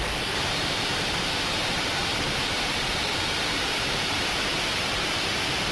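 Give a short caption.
Coal-fired cog railway steam locomotive heard from inside its cab: a steady, loud roar and hiss that overloads the recording.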